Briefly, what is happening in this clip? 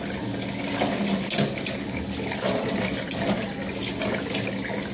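Hot water poured from a saucepan onto a block of ice in a stainless steel sink, splashing and trickling.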